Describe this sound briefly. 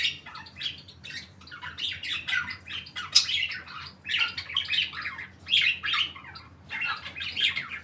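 Pet parrots, an African grey among them, squawking and chattering.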